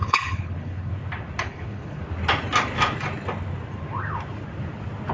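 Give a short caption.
Metal parts clinking and clanking against each other a handful of times, each strike with a short ring, over a steady low hum.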